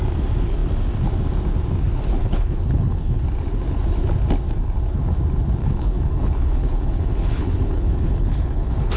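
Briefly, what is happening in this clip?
Wind rushing over a cyclist's microphone mixed with street traffic during a bike ride, a steady low rumble.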